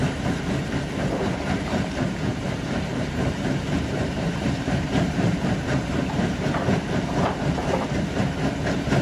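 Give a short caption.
Stone-crushing plant and diesel excavators running together: a loud, steady engine drone with a continuous fast rattle of broken rock.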